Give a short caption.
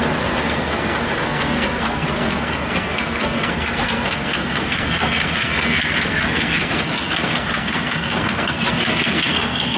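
PT-INKA passenger coaches rolling past on broad-gauge track, their wheels clattering over the rail joints in a quickening clickety-clack as the departing train gathers speed.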